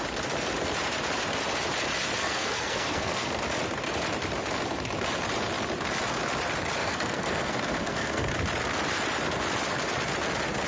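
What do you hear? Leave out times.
Firecrackers bursting at ground level in a continuous rapid-fire stream of bangs that never lets up.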